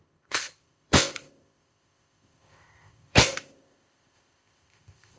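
WE-Tech Glock 18C gas blowback airsoft pistol fired three times in semi-auto with no BBs, each shot a sharp, loud crack as the gas cycles the slide, with a short metallic ring. Two shots come close together about half a second in and the third a couple of seconds later.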